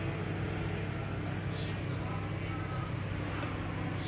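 A steady low machine hum, with one faint click near the end.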